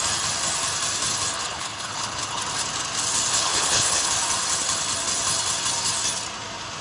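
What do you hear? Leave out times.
Band sawmill blade cutting lengthwise through a beam of old, very hard coconut-palm timber: a steady high-pitched rasp.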